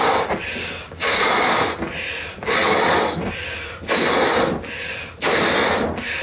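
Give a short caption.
A person blowing up a balloon by mouth.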